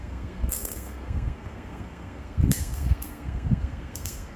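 A person chewing a mouthful of bakso and mustard greens, with several short wet smacking mouth sounds about a second in, near three seconds and again a little after four seconds.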